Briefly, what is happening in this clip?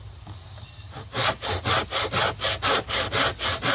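Crosscut carcass saw, a fine-toothed back saw, cutting across a thin wooden bridge-plate blank with quick, even rasping strokes, starting the kerf in a knife-scored line.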